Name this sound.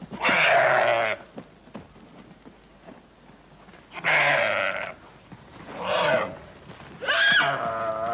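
goat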